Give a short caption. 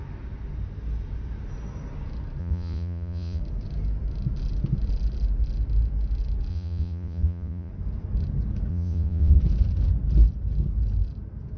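Steady low rumble of a car driving along a town road, heard from inside the car.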